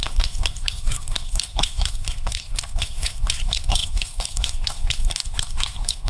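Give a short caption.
Kitten licking and eating a lickable cat treat from a squeeze tube, picked up close to a microphone.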